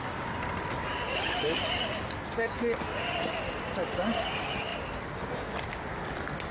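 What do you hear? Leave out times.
Radio-controlled scale crawler truck's small electric motor and drivetrain giving a faint steady whine as it crawls through grass and dead leaves, with scattered light clicks from the terrain.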